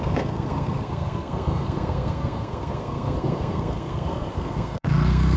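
Vehicle engine running on the move, a steady low rumble. After a sudden cut about four and a half seconds in, a louder engine hum follows, starting to fall in pitch at the very end as it slows.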